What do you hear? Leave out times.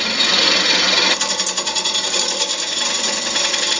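A turning gouge cutting a wood blank spinning on a Powermatic 4224 lathe.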